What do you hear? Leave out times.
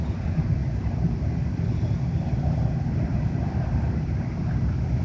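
A long CSX coal train's cars rolling along the track: a steady low rumble of wheels on rails.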